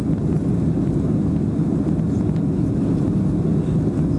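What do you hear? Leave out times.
Aeroplane cabin noise in flight: the steady, low roar of the engines and the air rushing past, unchanging throughout.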